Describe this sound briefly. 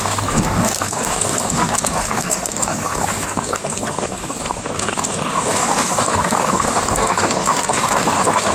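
Egg curry boiling hard in a large metal pan over a wood fire.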